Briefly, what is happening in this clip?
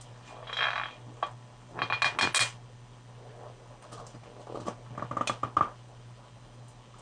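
Fingers tapping and handling a clear water-filled skull-shaped container: a string of sharp clicks and taps, broken by a few short, noisier bursts of handling and water movement.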